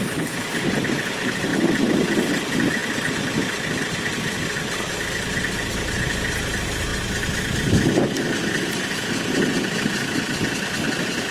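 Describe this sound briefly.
Safari vehicle engine idling steadily, with an uneven low rumble.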